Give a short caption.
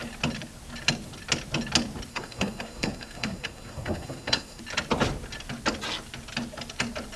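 Ratchet of a hand-levered come-along hoist clicking as its handle is pumped to drag logs.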